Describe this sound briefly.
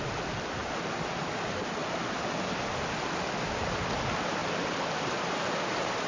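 A big taiga stream running loudly, sounding like a mountain river.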